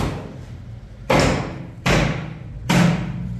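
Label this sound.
impacts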